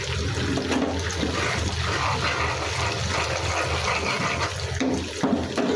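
Tomato-based sauce sizzling and bubbling in hot oil in a frying pan. A metal spoon stirs it partway through.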